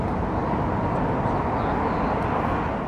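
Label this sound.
traffic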